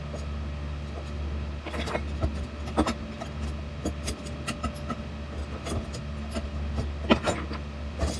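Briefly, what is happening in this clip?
Scattered metal clicks and light knocks of a Harken roller-furler drum and its link plates being handled and worked by hand, over a steady low hum.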